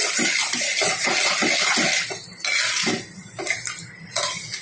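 A metal slotted spoon scraping and clinking against an aluminium kadhai while stirring sugar and cardamom into water for sugar syrup. The scraping is irregular, with several sharper clinks.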